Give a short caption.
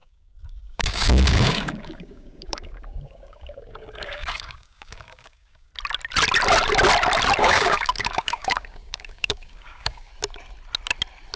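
Sea water splashing and gurgling.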